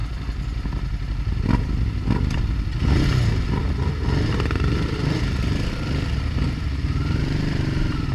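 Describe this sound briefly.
Motorcycle engine running at riding speed with steady wind and road noise, heard from on the bike; the engine's pitch rises and falls a couple of times with the throttle.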